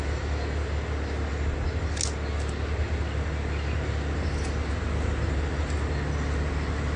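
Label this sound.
background noise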